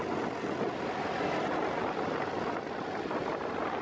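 An open dune buggy driving along a paved road: steady engine and road noise, with wind rushing over the microphone.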